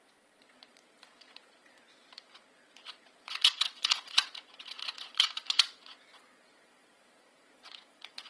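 LanLan 2x2 puzzle cube's plastic layers clicking as they are turned by hand. Scattered light clicks, then a dense quick run of turns in the middle and a few more clicks later.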